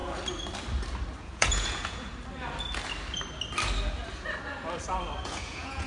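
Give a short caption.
Badminton play in a large sports hall: sharp, irregular racket strikes on the shuttlecock and players' footsteps on the wooden court floor, among people's voices.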